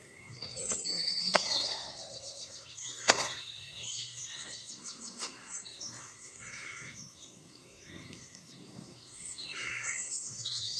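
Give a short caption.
Birds calling and chirping, many short rising and falling notes, some higher and some lower. Several sharp clicks or knocks cut through.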